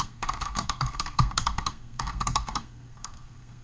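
Typing on a computer keyboard: a quick run of keystrokes that stops about three seconds in.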